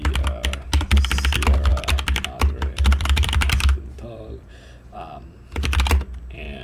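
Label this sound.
keyboard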